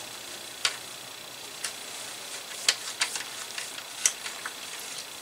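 A scattering of faint, irregular small clicks as a hand tool works metal on a rear port connector of an Amiga 1200 motherboard.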